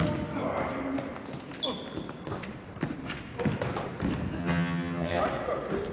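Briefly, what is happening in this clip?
Basketball bouncing again and again on a hardwood gym floor, with voices calling out during play.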